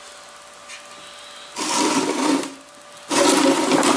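Rectangular mold box being slid and turned on a workbench, scraping across the bench top twice, each scrape about a second long, after a quiet start.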